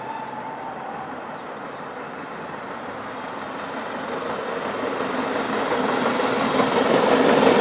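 A GWR Castle class 4-6-0 steam locomotive hauling its train on approach, the rumble growing steadily louder through the second half. Near the start comes one short, steady whistle note lasting about a second.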